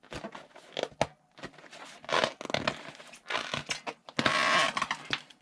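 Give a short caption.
The stiff bead of a Maxxis mountain-bike tyre being forced over the rim by hand: irregular rubbing and scraping of rubber on the rim.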